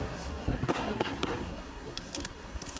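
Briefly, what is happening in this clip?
Aerial fireworks shells bursting in quick succession, a run of booms and crackling reports.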